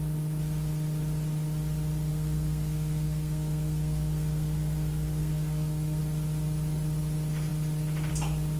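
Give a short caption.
Steady electrical hum, with a few light clicks or knocks scattered through it.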